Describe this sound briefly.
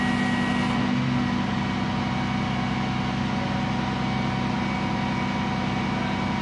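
Rear-loader garbage truck's engine running at raised speed to drive the hydraulic packer as it cycles, a steady pitched hum.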